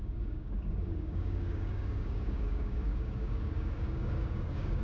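1971 Chevrolet C50 boom truck driving along the road, its engine and road noise heard from inside the cab as a steady low rumble.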